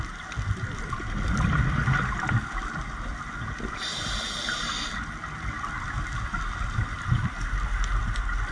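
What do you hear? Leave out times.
Scuba diver breathing through a regulator, heard underwater.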